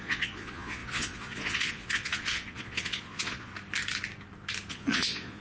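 Corrugated plastic cable conduit being flexed and handled, giving a run of irregular crackling clicks and rustles.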